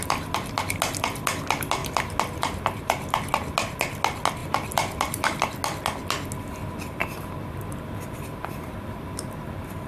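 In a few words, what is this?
chopsticks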